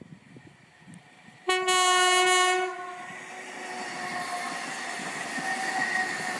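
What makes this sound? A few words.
train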